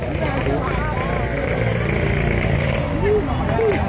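Voices of players and spectators calling out around a grass football pitch, with two short shouts near the end, the second the loudest moment, over a steady low rumble.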